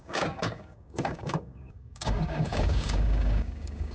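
A few sharp clicks and knocks, then a motorhome's engine starts a little past halfway and keeps running with a low rumble.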